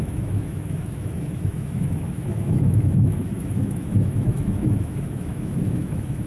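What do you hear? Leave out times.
Heavy rain pouring steadily during a thunderstorm, with low rolling thunder.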